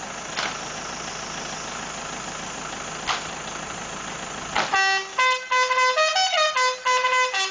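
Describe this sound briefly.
Bugle call.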